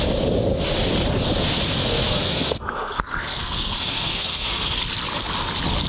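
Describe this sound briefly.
Water splashing and rushing around a surfboard being paddled, picked up close on a GoPro's microphone, with wind buffeting the microphone.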